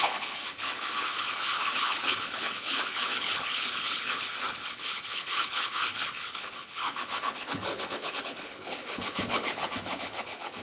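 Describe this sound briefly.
Grey 1500-grit abrasive fleece pad rubbed rapidly back and forth over the painted steel body panel of a vintage Vespa scooter, scrubbing light surface rust off the original paint with little pressure.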